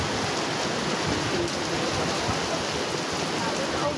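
Steady hiss of rain falling on a hard surface, with faint voices underneath.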